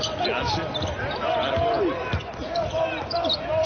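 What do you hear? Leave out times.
Basketball being dribbled on a hardwood court, a run of short bouncing knocks.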